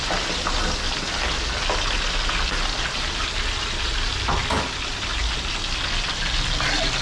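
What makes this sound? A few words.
frying food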